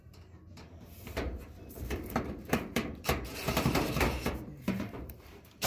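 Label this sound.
screwdriver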